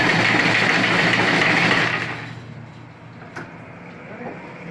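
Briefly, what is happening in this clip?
Wire being worked at a semiautomatic chain-link fence machine: a series of sharp metallic clicks and clanks.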